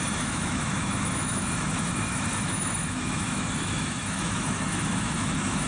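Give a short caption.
Air ambulance helicopter running on the ground: a steady engine and rotor drone.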